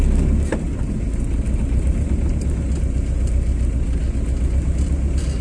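Inside a moving car: steady low rumble of the engine and tyres on the road. It eases slightly about three-quarters of a second in, then runs on evenly.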